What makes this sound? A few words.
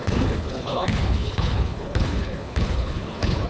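basketball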